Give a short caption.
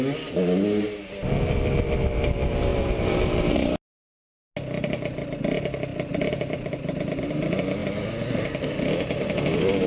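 Husqvarna WRE 125 two-stroke single-cylinder engine with a Giannelli exhaust, heard from a helmet-mounted camera, revving up and down over and over as the bike is ridden, with clatter from riding over rough ground.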